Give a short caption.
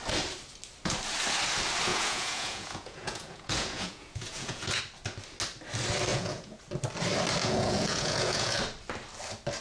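A cardboard computer-case box being opened: packing tape slit with a blade, flaps pulled back and plastic wrapping crinkling inside. Many sharp knocks and scrapes come from the handling.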